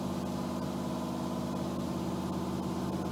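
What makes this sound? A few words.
car engine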